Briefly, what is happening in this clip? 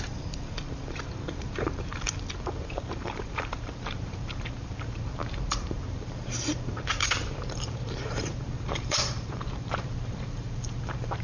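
Mouth sounds of eating thick, chewy wide glass noodles: soft wet chewing and small smacks.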